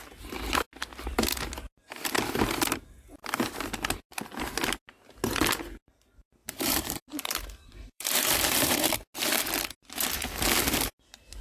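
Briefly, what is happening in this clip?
Plastic snack bags crinkling as they are handled and packed into a bin. The sound comes in a series of short bursts that stop abruptly, one after another.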